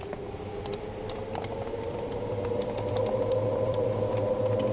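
A long, steady howling tone that slowly rises in pitch and grows louder, with scattered faint clicks over a low hum.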